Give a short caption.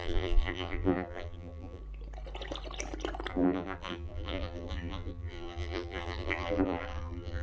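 Wet slurping and gulping as a yellow jelly drink is drunk from a glass.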